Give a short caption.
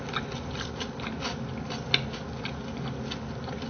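A person chewing raw beef close to the microphone: soft, wet mouth clicks and smacks, with a few louder clicks.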